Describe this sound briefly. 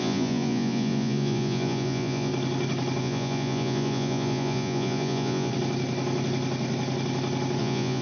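A 2018 Harley-Davidson Road King Special's V-twin engine running loud through its aftermarket exhaust.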